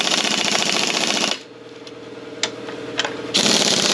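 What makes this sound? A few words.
impact wrench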